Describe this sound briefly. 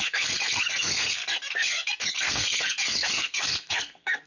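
Two monk parakeets screeching and chattering in rapid, harsh strings, furious at a toy rubber chicken held up to them.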